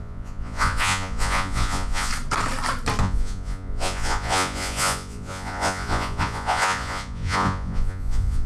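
Foil trading-card pack wrappers crinkling and tearing as packs are handled and ripped open, with irregular sharp rustles and clicks of cardboard and cards being moved.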